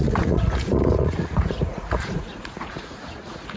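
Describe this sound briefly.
Footsteps of a person walking on a paved road, with low gusts of wind buffeting the microphone.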